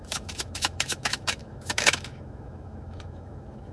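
Deck of tarot cards being shuffled by hand: a quick, irregular run of crisp card snaps and flicks that stops a little over two seconds in.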